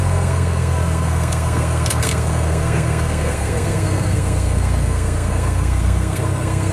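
Piper Archer's engine and propeller running steadily, heard from inside the cockpit. The low drone shifts in tone about three and a half seconds in.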